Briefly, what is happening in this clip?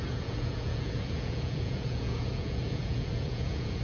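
Steady low background rumble.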